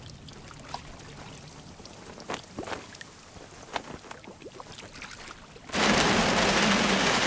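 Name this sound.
water and rain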